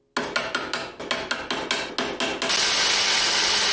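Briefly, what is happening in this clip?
Woodworking power tools running in bursts.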